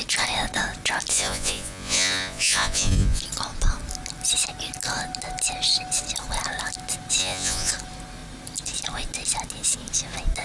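A woman whispering very close to the microphone, with wet mouth clicks and breathy sounds throughout. Two strong puffs of breath hit the microphone about two and a half and three and a half seconds in.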